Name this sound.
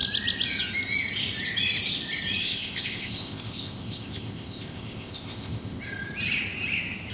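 birds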